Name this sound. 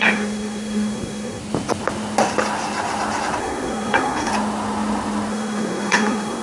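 spoon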